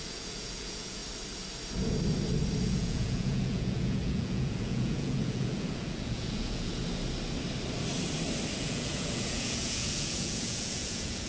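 Automatic car wash heard from inside the car: a low rumble of the wash machinery and brushes working on the car body, which gets much louder about one and a half seconds in. A hissing spray joins in for a few seconds past the middle.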